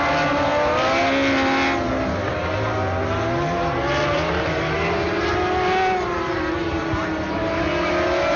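Several superbike racing motorcycle engines at high revs as a pack of bikes passes through a corner, their pitches overlapping and rising and falling with throttle and gear changes.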